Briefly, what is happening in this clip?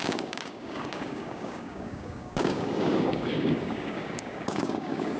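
One Bad Mother fireworks cake by Jakes Fireworks firing.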